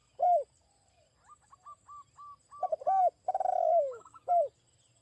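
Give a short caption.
Spotted dove and zebra dove cooing together.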